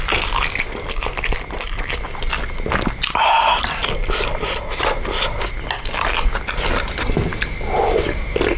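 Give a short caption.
Close-miked eating of river lobster and spicy noodles: wet chewing and mouth sounds with frequent sharp clicks and cracks, broken by a few longer slurping sounds.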